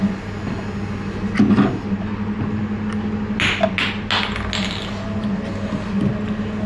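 Clicks and knocks of a gear-driven prototype water valve being handled and turned over in the hand, with a cluster of sharp clicks about three and a half seconds in, over a steady low hum.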